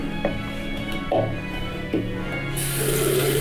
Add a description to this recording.
"Round Noon bells on November 7th, Saturday in the time of COVID19" Soundwalk, Chapter CXXXIX of Ascolto il tuo cuore, città. I listen to your heart, city, Saturday, November 7th, 2020, San Salvario district Turin, walking to Corso Vittorio Emanuele II and back, crossing Piazza Madama Cristina market; first day of new restrictive disposition due to the epidemic of COVID19. Start at 11:50 a.m. end at 00:17 p.m. duration of recording 27’19”, The entire path is associated with a synchronized GPS track recorded in the (kmz, kml, gpx) files downloadable here: